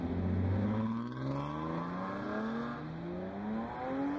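A vehicle engine accelerating, its pitch rising steadily over several seconds, over the low rumble of other engines running.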